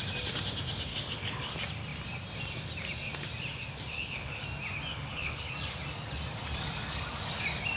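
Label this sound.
songbirds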